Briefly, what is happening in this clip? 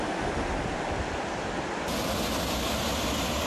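Shallow river rapids rushing over rocks, a steady rush of water.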